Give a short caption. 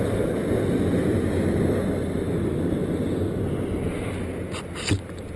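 Wind buffeting the microphone of a helmet camera during a descent under an open parachute canopy, a steady rush that slowly eases.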